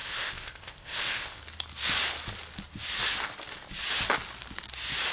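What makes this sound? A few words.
broom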